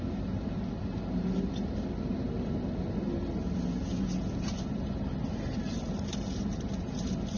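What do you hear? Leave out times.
Steady low hum inside a car's cabin.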